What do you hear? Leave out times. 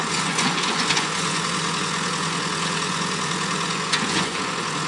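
JCB backhoe loader's diesel engine running steadily while the backhoe digs, with deeper, heavier stretches now and then. A few short sharp knocks stand out.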